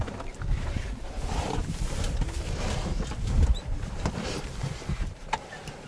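Hiking boots stepping and scuffing on a rocky mountain trail: scattered sharp clicks and scrapes, over a low uneven rumble of wind on the camera's microphone.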